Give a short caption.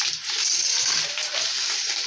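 Dry spaghetti being handled and fed into a stainless steel pot of boiling water: an uneven rustling hiss with a few sharp clicks and knocks.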